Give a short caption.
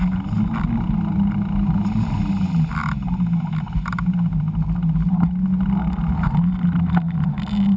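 Mountain bike's 29-inch tyres rolling on pavement: a steady buzzing hum whose pitch rises and falls with the riding speed, over a low rumble.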